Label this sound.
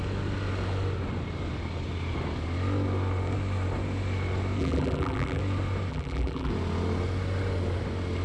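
vehicle engine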